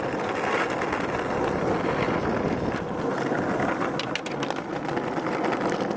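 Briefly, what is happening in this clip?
Skateboard wheels rolling on rough asphalt, a loud, steady rolling noise.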